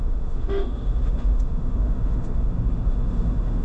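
Steady low rumble of a vehicle driving on the road, with one short horn toot about a second in. The rumble drops away abruptly at the very end.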